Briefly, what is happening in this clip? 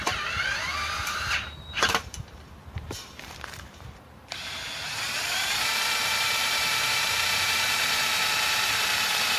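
Cordless drill/driver working on a fence post: a few short trigger bursts.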